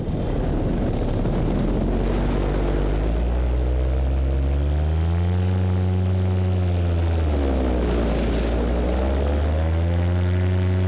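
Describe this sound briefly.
Paramotor engine and propeller running under power, with wind noise on the microphone.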